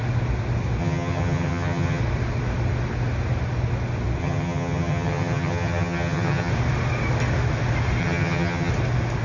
Soundscapes > Urban
windy ambience loop
recorded on an iphone 13 by me occasionally creaking and leaves can be heard
loop, outdoors, wind